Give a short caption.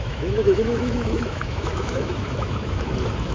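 Shallow stream water running steadily.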